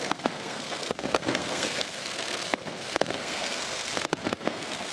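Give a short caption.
Fireworks going off in a dense, unbroken run of bangs and crackling.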